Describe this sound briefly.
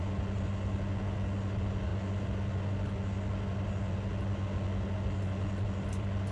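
A steady low hum that holds an even level throughout.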